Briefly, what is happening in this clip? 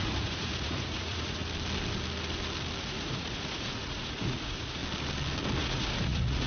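Suzuki Jimny driving, its engine running steadily under a constant hiss of rain or road noise on the body.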